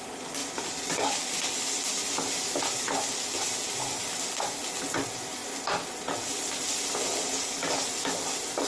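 Onion, garlic and ginger frying in mustard oil in a kadai, sizzling steadily, while a wooden spatula stirs them and knocks and scrapes against the pan in irregular strokes.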